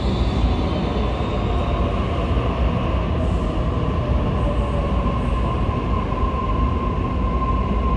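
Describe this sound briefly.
Sydney Trains double-deck electric train pulling out of an underground platform, running steadily past with a low rumble.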